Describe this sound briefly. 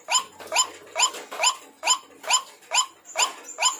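White-breasted waterhen (ruak-ruak) calling.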